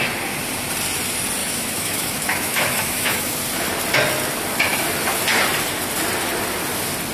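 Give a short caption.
Arc welding on a steel trailer main beam: a steady crackling hiss with short sputters, over the continuous noise of the workshop and a few metallic clanks.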